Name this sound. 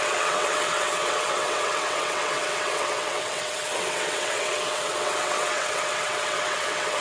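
vacuum cleaner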